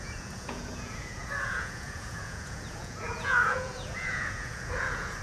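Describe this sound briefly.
Birds calling repeatedly in the background.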